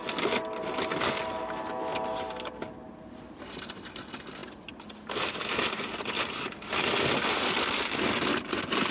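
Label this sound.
rustling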